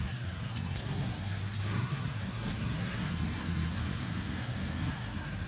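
Steady low drone of a running engine or road traffic, a little stronger about one and a half to three and a half seconds in, with a few faint ticks.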